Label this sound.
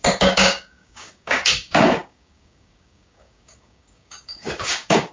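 hammer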